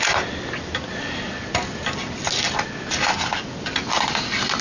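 Masking tape peeled away and a waxed backing piece worked loose from a cured epoxy putty fill: a string of short scratches and small clicks, the sharpest about a quarter second in and several more near the end.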